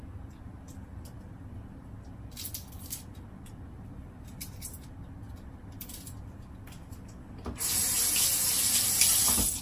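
Kitchen tap running for about two seconds near the end, as the peeled garlic cloves are rinsed. Before that, only faint scattered clicks over a low steady hum.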